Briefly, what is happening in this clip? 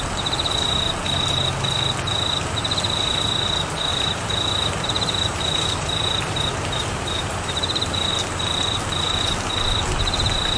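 Steady rain falling.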